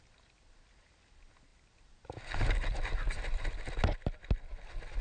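A cast with a baitcasting rod and reel: faint handling at first, then about halfway in a loud rush of noise as the rod swings and line goes out, with three sharp clicks near the end.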